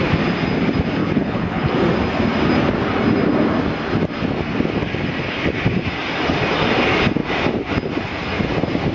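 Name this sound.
jet airliner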